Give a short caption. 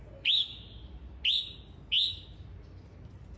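Male red-whiskered bulbul calling.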